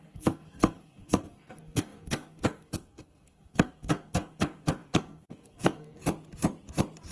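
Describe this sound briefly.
A large cleaver chopping cucumber on a thick round wooden chopping board.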